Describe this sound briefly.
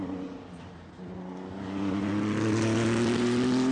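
GT racing car's engine on a circuit, accelerating.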